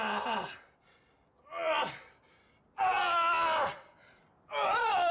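A boulderer yelling with effort through hard moves on an overhang: four loud cries, each under a second. The first falls in pitch, the second is short, and the last two are the longest and loudest, the final one wavering.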